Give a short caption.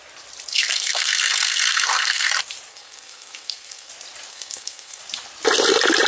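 A thin stream of water falling from a clay statue into a shallow pond, splashing steadily.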